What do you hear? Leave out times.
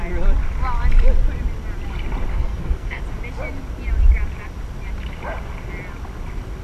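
Indistinct voices talking, heard in short scattered bursts over a steady low rumble.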